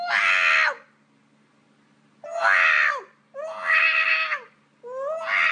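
A black cat yowling loudly in four calls about a second long each, every call dropping in pitch at its end.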